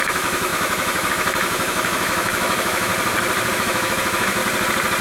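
Royal Enfield motorcycle engine running steadily while riding, very faint, its fast even pulses barely above near silence.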